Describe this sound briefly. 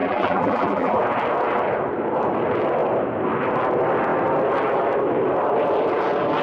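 Twin turbofan engines of a Sukhoi Su-57 fighter in a display flight, loud and continuous.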